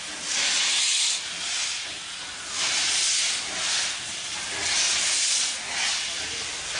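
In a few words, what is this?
steam locomotive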